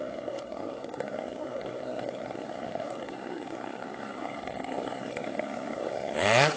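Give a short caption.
Chainsaw cutting through a tree trunk, the felling back cut behind the face notch.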